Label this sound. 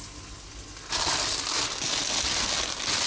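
frying food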